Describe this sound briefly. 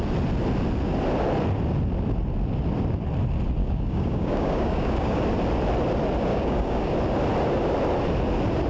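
Wind buffeting a camera microphone during the descent under an open parachute canopy: a loud, steady rushing noise.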